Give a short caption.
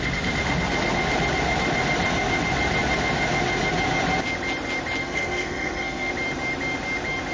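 DIY CO2 laser cutter running a job: a steady mechanical hum from the machine and its water chiller, with a constant high whine.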